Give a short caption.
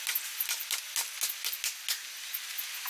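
Firewood being split by hand: birch logs struck and split apart on a chopping block, giving many sharp cracks and knocks in irregular bunches with short pauses between.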